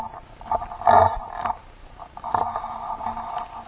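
Rustling and scraping of brush and handling against a gun-mounted camera as the hunter moves through thick vegetation, in uneven bursts, loudest at the start and again about a second in, with a few sharp clicks.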